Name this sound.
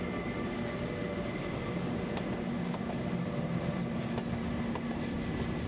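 freight train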